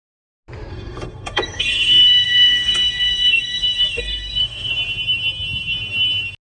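School bus emergency-exit warning buzzer sounding a steady high-pitched tone, with a few clicks as it begins. It starts about two seconds in and cuts off abruptly near the end. The buzzer warns that the rear emergency door or the emergency roof hatch is locked.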